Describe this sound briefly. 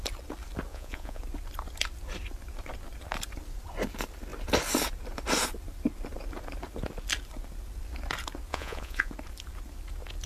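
Close-miked eating of whipped-cream fruit sponge cake: a steady run of small wet chewing clicks and smacks, with a few louder ones now and then, over a low steady hum.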